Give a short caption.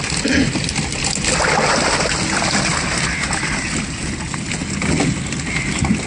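Water sloshing and splashing as a person wades and sweeps a round hand net through waist-deep water, with a few louder splashes.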